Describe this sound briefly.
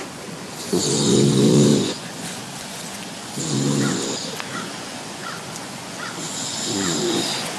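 Beagle snoring.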